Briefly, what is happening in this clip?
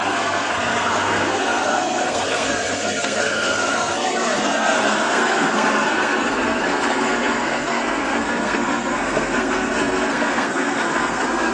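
KL180 flat-die animal feed pellet mill with four rollers running under load, pressing oat husk and oat powder into pellets. A steady, loud machine noise with a faint held hum.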